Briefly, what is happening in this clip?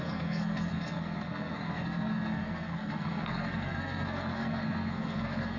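Four-wheel-drive farm tractor's engine running steadily under load as the tractor drives through a flooded rice paddy.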